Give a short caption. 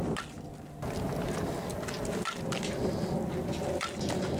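Wind buffeting the camera microphone in a steady low rumble.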